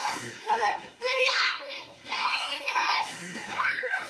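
A young child's high-pitched voice squealing and laughing, with hardly a pause.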